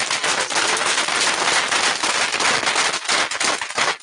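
A room full of people applauding, many hands clapping at once.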